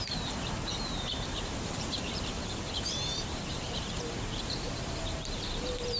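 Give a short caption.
Small songbirds chirping, with short call notes scattered throughout, over a steady outdoor background hiss.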